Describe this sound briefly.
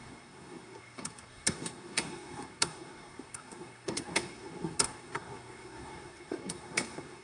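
Homemade hand-turned coil winder winding 15-gauge copper magnet wire onto a coil form.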